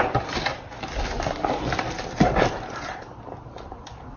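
A picture book's page being turned and the book handled: paper rustling with a few soft knocks, near the start and again about two and a half seconds in, then quieter.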